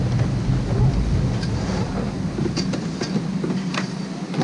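Wind buffeting the microphone in a low rumble that eases for a moment past the midpoint, with a few light clicks and knocks in the second half.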